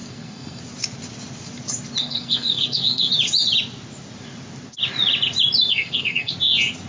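A small songbird singing: two quick runs of high, falling chirps, each lasting about two seconds, over a steady low hum.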